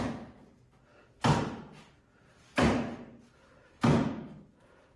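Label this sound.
punch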